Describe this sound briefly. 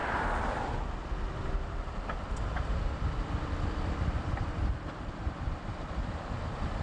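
Engine and road noise of a 22-foot motorhome driving on a town street, heard from inside the cab.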